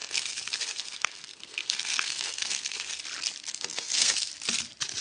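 Clear plastic packaging bag crinkling and crackling in the hands, with many small sharp crackles, as snug phone cases are worked out of it.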